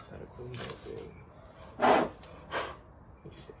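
Two short, sharp puffs of breath, the first about two seconds in and a weaker one just after, over faint murmur.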